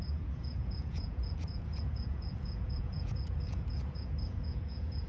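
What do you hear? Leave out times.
An insect chirring steadily in fast, even pulses, with runs of quick, crisp scissor snips cutting wet hair.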